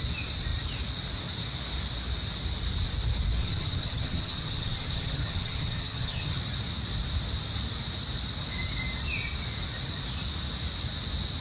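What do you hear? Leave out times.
Steady high-pitched drone of an insect chorus at dawn, with brief bird chirps now and then.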